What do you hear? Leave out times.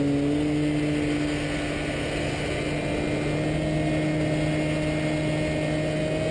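Paramotor engine and propeller heard from below as a steady hum.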